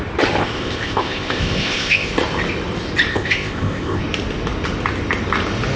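Tennis rally on a hard court: a run of sharp racket hits and ball bounces at an uneven pace, with short high chirps in between over a steady outdoor hum.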